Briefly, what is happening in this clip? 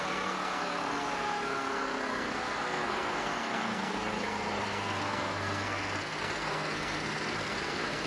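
Wood thickness planer running steadily.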